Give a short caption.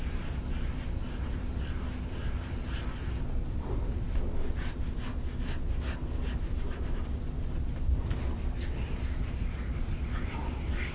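Pencil drawing on paper, faint: repeated short strokes scratching.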